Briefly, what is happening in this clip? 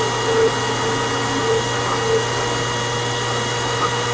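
Supercharged engine of a 2016 Audi S4 with a stage 1 tune and an aftermarket intake, heard close up: a steady supercharger whine over loud intake rush at an unchanging engine speed.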